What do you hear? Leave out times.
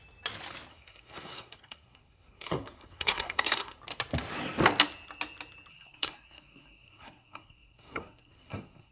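Hands rummaging through a wooden drawer: irregular clicks, knocks and rustles as small objects are shifted about.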